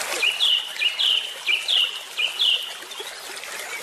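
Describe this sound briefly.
Water running steadily with a trickling rush.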